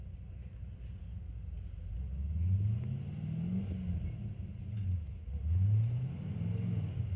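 Off-road competition truck's engine running at a low rumble, then revved up and back down twice in the second half.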